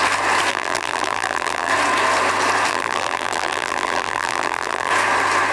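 Audience applauding: a dense, steady clapping from many hands.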